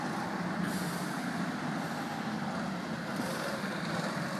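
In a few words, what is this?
go-kart engine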